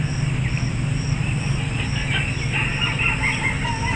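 Rural outdoor ambience: an insect chirping in a steady high-pitched pulse about twice a second over a low steady hum, with birds calling from about halfway in.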